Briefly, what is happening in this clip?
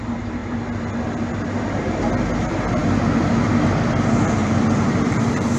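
Diesel power car of a High Speed Train (Class 43) passing at close range: a steady engine drone over wheel and rail noise.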